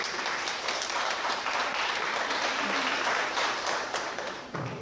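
Audience applauding: a dense patter of hand claps that dies away near the end.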